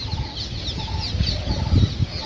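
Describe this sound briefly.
Birds calling.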